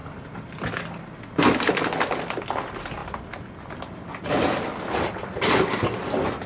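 Crunching, scraping footsteps on a gritty, debris-strewn floor, in several noisy bursts, with one sharp knock near the end.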